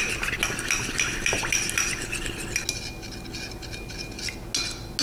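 Metal teaspoon clinking against a small ceramic bowl while stirring a cornflour-and-water slurry: light, quick clinks about four a second for the first two seconds, quieter stirring after, then a couple of clinks near the end.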